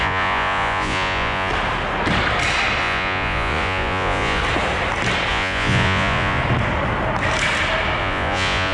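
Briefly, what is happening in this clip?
Ice hockey play in an arena: a steady wash of noise with scattered sharp clacks and thuds of sticks, puck and boards.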